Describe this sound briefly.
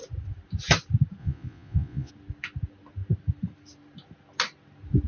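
Hand-fitting a switch and the sheet-metal front panel of a power stabilizer: a run of soft low knocks and bumps with four sharp clicks spread through, over a faint steady hum.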